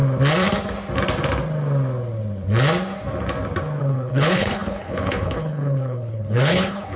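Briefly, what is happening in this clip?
Range Rover Velar P380's 3.0-litre supercharged V6 breathing through a Fi Exhaust valvetronic cat-back system, free-revved while standing still.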